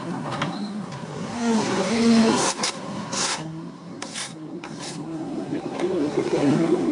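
Metal parts of a bench drill press being handled and fitted together during reassembly: rubbing and scraping, with a few short hissy bursts between about two and a half and five seconds in.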